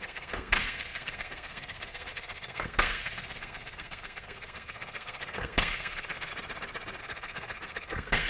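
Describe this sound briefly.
John Deere Type E 3 hp hit-and-miss engine running on its governor.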